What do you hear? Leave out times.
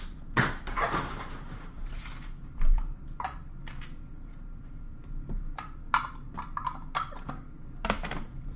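Trading cards and their plastic and cardboard packaging being handled and sorted.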